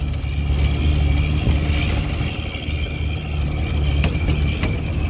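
Bus running along a hill road, heard from inside the cabin: a steady low engine and road rumble with a steady high-pitched tone over it and a couple of short rattles past the middle.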